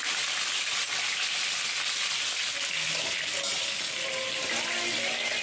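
Hot oil sizzling steadily as flour-dredged red snapper fry in a cast-iron skillet. In the second half a metal spoon stirs sliced onions and carrots in a stainless-steel pan.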